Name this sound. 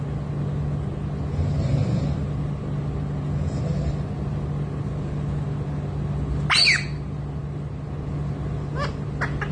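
parakeet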